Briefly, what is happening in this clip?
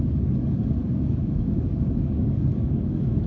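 Boeing 737-900's CFM56 jet engines and rushing air, heard from inside the cabin as a steady, loud, low rumble during the climb after takeoff.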